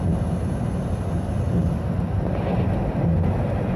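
Steady low rumble inside a car's cabin, with a faint hiss partway through as a vape is drawn on and the vapour blown out.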